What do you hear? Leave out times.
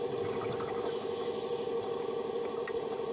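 Diver propulsion vehicle (underwater scooter) motor running underwater with a steady hum, and a few brief hissing bursts over it.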